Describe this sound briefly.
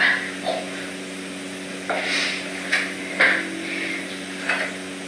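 Scattered light clinks and knocks of pet food bowls being handled and set down on a hard floor.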